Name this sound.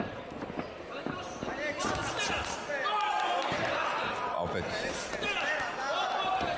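coaches shouting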